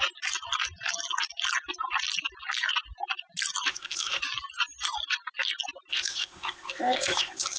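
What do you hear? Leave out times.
Close-up eating sounds: fingers squishing and mixing rice with mashed potato and omelet on a plate, and chewing, heard as many quick, irregular wet clicks and crackles.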